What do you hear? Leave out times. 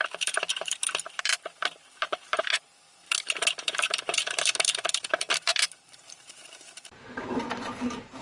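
Hands handling a vintage steel lamp base and its old wiring and switch block.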